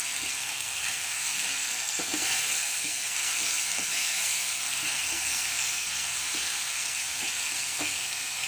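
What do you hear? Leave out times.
Onion, tomato and turmeric masala sizzling in oil in a non-stick pan, sautéing on a low flame, with a spatula scraping and tapping as it is stirred.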